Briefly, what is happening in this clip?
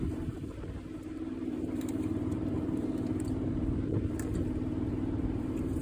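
An engine running steadily at idle, with a few knocks and rustles of branches being moved.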